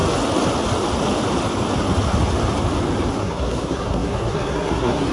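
Wind buffeting the microphone over the steady drone of a large motor barge's engine as it moves away.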